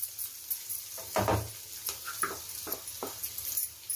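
Chopped onions sizzling in hot oil in a non-stick frying pan as they are stirred with a wooden spatula. The spatula scrapes and knocks against the pan several times, loudest about one and a half seconds in.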